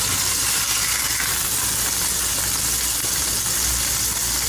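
Steak and chicken sausages sizzling in a hot Neoflam nonstick pan, a steady hiss, as the steak's fatty edge is held against the pan with tongs to render the fat.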